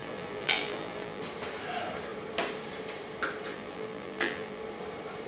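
Welding gear being handled and put on: four sharp clicks and knocks, the first the loudest, over a faint steady hum.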